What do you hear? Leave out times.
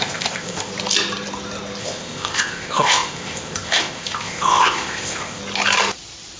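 A pig crunching and chewing a carrot.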